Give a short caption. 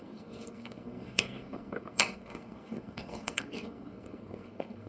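Eating sounds close to the microphone: a few sharp clicks.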